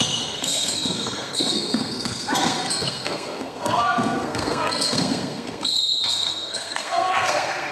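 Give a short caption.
A basketball game in a large gym, with voices shouting across the court and a basketball bouncing on the hardwood floor.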